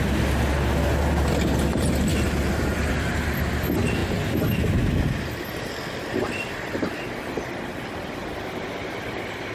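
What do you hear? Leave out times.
Freight train rolling by: a heavy low rumble with irregular wheel clunks and clacks.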